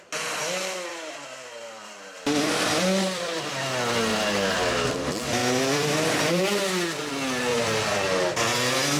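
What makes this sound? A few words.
dirt bike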